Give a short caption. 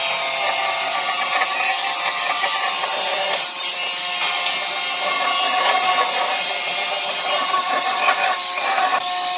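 Electric woodworking power tool running steadily on wood with a whine, and a few sharp knocks.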